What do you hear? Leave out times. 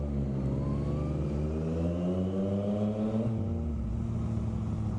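Yamaha FZ-09's three-cylinder engine pulling away.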